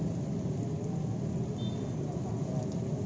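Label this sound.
street ambience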